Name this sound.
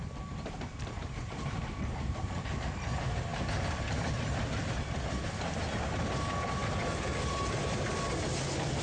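steam train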